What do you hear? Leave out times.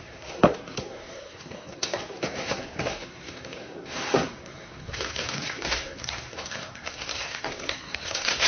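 A cardboard trading-card hobby box being opened and its foil-wrapped card packs taken out and set down on a table: scattered knocks and thuds of cardboard and packs, with crinkling of the foil wrappers.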